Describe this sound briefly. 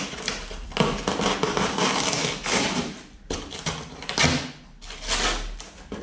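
Cardboard shipping box being cut and torn open with a scrap of sheet metal: uneven bursts of scraping, ripping and rustling with sharp knocks.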